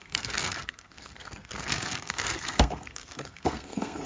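Thin clear plastic bag crinkling as it is handled, with a single thump a little over two and a half seconds in as the bagged unit is set down.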